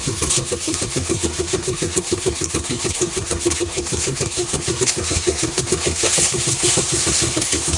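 Outrigger fishing boat's engine running steadily, with a rapid, even putter.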